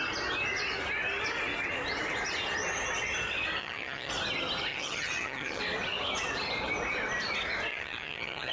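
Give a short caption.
White-rumped shama (murai batu) singing: a dense, unbroken stream of whistles, chirps and trills, with other birds' songs overlapping it.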